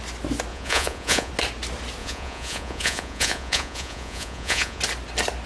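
A deck of tarot cards shuffled by hand: a string of about a dozen crisp, irregular card snaps and slaps.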